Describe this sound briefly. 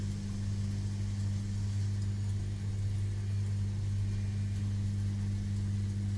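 Washing machine running with a steady low motor hum and even whooshing noise.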